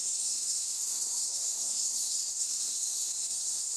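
Cicadas shrilling in a dense, steady chorus, an unbroken high-pitched buzz.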